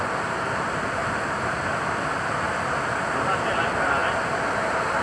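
Heavy rain falling steadily, with a Kawasaki–CSR Sifang C151B metro train pulling into the station under it; a faint tone from the train grows a little stronger near the end.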